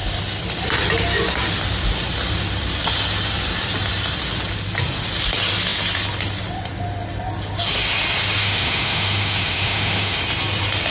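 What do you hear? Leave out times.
Battered queenfish fillets frying in oil in a black frying pan: a steady sizzle, with a few sharp scrapes and knocks of a wooden spatula as the fish is worked in the pan.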